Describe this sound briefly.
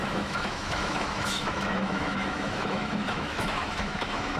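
Great Western steam tank locomotive approaching and passing, its exhaust beating in a rapid, even rhythm.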